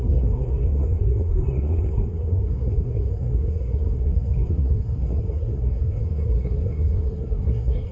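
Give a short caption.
Steady low outdoor rumble.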